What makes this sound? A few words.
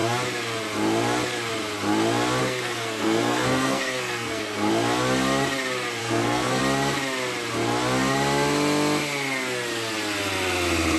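brush cutter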